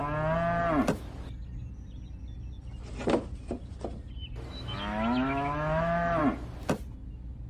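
Cow mooing twice, each call about two seconds long and dropping in pitch at its end. A few sharp clicks fall between and just after the calls.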